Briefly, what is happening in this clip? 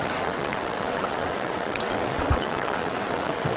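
Steady rushing of a river running over rocky riffles.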